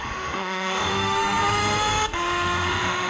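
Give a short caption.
Single-seater racing car's engine heard onboard, accelerating in several pulls with the pitch climbing and dropping sharply at each upshift.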